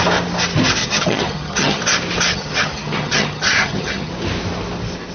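Felt-tip marker drawn across paper: a run of quick, irregular scratchy strokes with short squeaks, over a low steady hum. The strokes thin out and fade near the end.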